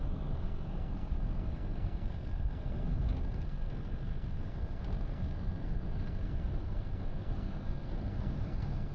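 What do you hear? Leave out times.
Bus engine and road noise heard from inside the passenger cabin while the bus is moving: a steady low rumble.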